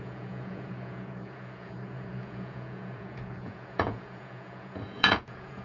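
Two sharp knocks about a second apart, the second louder, from a hardwood knife-scale blank being handled and knocked against the table, over a steady low hum.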